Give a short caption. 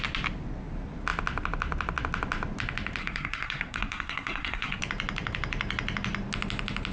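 Fast typing on a Jelly Epoch SE mechanical keyboard with lubed Raed 1.5 switches, a polycarbonate plate and GMK keycaps.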